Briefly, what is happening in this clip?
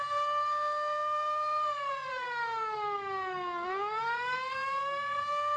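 MS-590 dual-port motor siren sounding the attack signal.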